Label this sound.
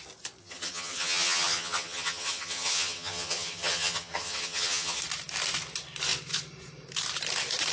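plastic bags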